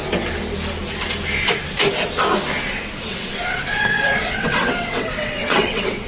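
A bird calling in the background: a drawn-out call of about a second, around three and a half seconds in. Two sharp clicks, one about one and a half seconds in and one near the end.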